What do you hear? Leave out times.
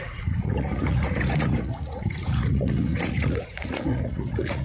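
Sea water sloshing and splashing against the hull of a small open boat, in uneven surges.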